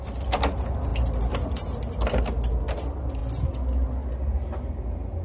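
Bunch of keys jangling and clicking against a wooden door's lock as it is unlocked and opened, many quick metallic jingles over a low rumble.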